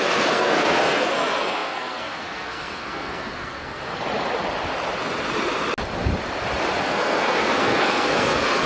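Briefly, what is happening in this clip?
Small waves washing onto a sandy beach.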